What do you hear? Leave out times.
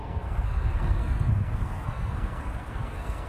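MÁV class M41 diesel-hydraulic locomotive approaching with a passenger train.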